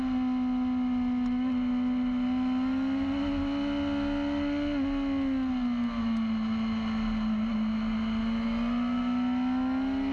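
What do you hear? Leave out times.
Racing motorcycle engine at high revs heard from on board.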